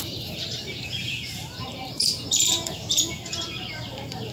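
High-pitched chirping calls in short quick bursts, loudest about two seconds in, with a few fainter chirps after.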